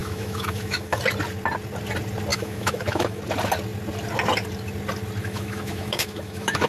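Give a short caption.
Washing up at a kitchen sink: glasses and cups clink sharply and repeatedly against each other and the counter.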